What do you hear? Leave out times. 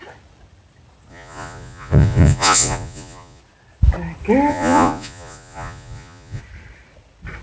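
A dog moving and jumping during trick training: a few sharp thumps.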